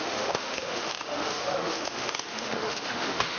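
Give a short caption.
Plastic packing film crinkling and rustling as it is pulled off by hand, with many sharp crackles.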